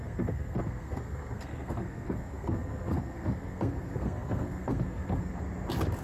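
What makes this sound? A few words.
ratchet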